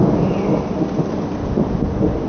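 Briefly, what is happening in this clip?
Thunder rumbling.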